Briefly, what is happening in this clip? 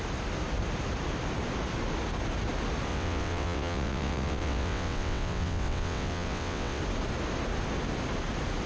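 Steady rush of wind over an action camera's microphone as a paraglider flies, a constant hiss with heavier buffeting low down.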